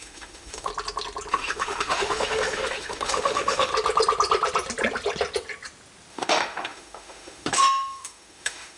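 Wheeled shopping basket rolling over a store floor, rattling with a rapid, even ticking for about five seconds before it stops. A couple of short knocks follow near the end.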